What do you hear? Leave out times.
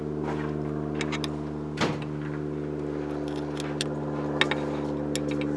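A steady engine-like drone with several even overtones runs throughout, slowly getting quieter. Over it come scattered sharp metallic clicks and taps as a screwdriver works in the jets of a two-barrel carburettor body.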